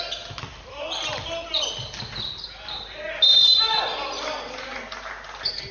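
Basketball being dribbled on a hardwood court in a large, echoing sports hall, with players' voices calling out and a brief high squeak about three and a half seconds in.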